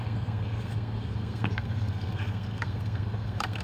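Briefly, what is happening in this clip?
Scattered sharp knocks of a wooden handle and branches against plastic buckets, over a low steady hum.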